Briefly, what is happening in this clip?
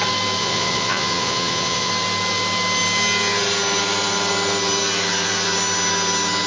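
SawStop table saw running steadily while its blade trims the bowed edge of a wooden stair tread fed along a plywood auxiliary fence, edge-jointing it straight.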